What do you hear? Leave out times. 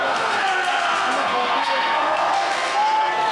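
Many people talking at once in a large gym, echoing, with scattered sharp thuds and knocks. Three short high-pitched chirps stand out.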